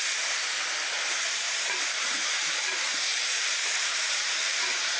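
Chunks of beef shin (morcillo) sizzling steadily as they brown in hot oil in a frying pan, with a wooden spoon stirring and knocking the pieces now and then.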